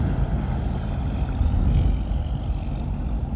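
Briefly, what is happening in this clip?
Heavy diesel dump truck approaching and passing close by as it turns off the highway.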